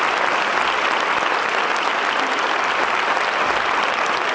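Audience applauding: dense, steady clapping that holds without a break.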